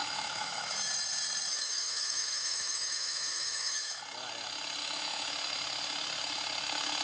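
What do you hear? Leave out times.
Electric diamond core drill on a stand running and cutting a core into a concrete floor, with compressed air blown down the bit: a steady motor whine with grinding.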